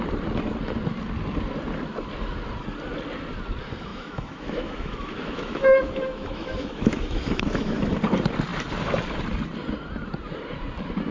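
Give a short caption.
Wind buffeting the microphone over the rolling noise of a mountain bike on a rough trail.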